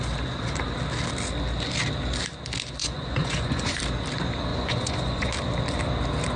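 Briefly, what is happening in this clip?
Cat chewing a crunchy treat: irregular sharp crunches.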